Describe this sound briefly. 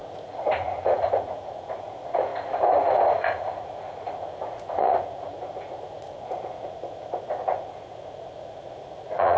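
Man-rated human centrifuge spinning up for a 4.4 G run.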